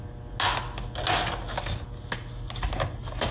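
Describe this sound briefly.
Sharp plastic clicks and knocks from the bottom memory access cover of an HP 15 laptop as it is pried at, its tight snap-in latches resisting.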